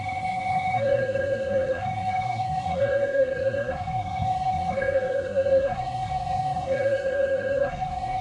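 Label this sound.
level crossing alarm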